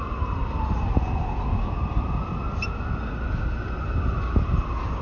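Emergency vehicle siren on a slow wail, its pitch falling and rising about once every three to four seconds, over a steady low rumble.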